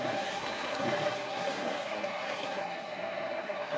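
Passenger train rolling away over the rails, a steady rushing rumble whose high hiss thins out near the end. A steady two-note high tone runs throughout.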